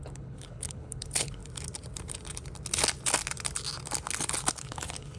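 Foil wrapper of a Topps Chrome baseball card pack being torn open by hand, crinkling and crackling unevenly, thickest from about three to five seconds in.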